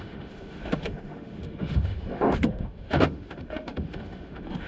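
Wind on the microphone and water moving around a small open fishing boat at sea, with a couple of sharp knocks about two and a half and three seconds in.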